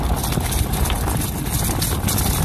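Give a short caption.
Bicycle rolling along a path strewn with dry fallen leaves: the tyres crackle on the leaves, with irregular ticks and rattles over a low steady rumble.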